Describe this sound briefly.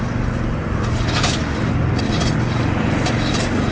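PBY Catalina flying boat's twin radial piston engines droning at low level over the water, with the rush of spray from its hull skimming the lake surface.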